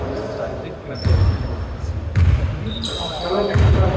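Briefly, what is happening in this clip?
Basketball dribbled on a hardwood gym floor, with repeated thumping bounces, sneaker squeaks and players calling out to each other, all echoing in a large sports hall.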